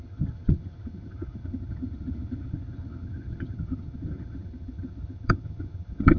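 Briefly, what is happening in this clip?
Steady low rumble of a running vehicle, with a faint steady tone and a few sharp clicks and knocks.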